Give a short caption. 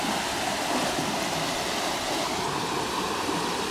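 Steady rushing of flowing creek water, even and unbroken.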